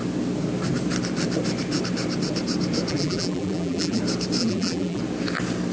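Pencil scratching faintly on lined notebook paper as maze lines are drawn, in two runs of quick, short strokes. A single sharp click near the end is the loudest sound.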